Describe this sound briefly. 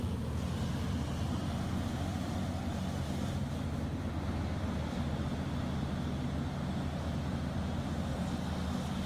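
Engines of a Terex RH170 mining front shovel running steadily under load as it digs and swings: a loud, even, low drone.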